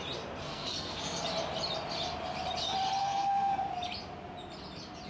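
Many caged lovebirds chirping, a dense chatter of short high calls. In the middle a single drawn-out tone rises slightly and falls back, louder than the chirping.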